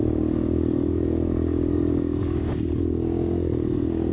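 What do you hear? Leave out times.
Dirt bike engine running under load on rough trail, its revs rising and falling as the throttle opens and closes, with occasional clatter from the bike over the rutted ground.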